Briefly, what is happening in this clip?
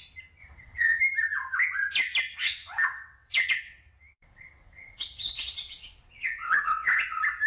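White-rumped shama singing.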